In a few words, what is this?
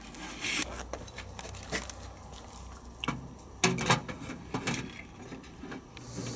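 metal clinking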